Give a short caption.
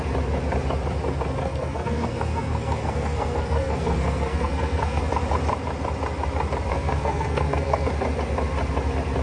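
Heavy diesel engine of earthmoving machinery running steadily, with a low pulsing engine note.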